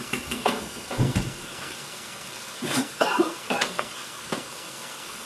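Bathroom sink sounds: a steady hiss of running water, broken by short scrubbing, clattering and spitting-like noises of teeth-brushing and washing up. The short noises come thickest about three seconds in.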